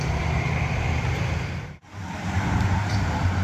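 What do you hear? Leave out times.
Car engine running loud and steady at low revs.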